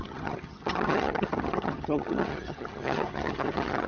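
Miniature Hereford cattle crunching and chewing feed cubes at a trough: irregular crackling clicks.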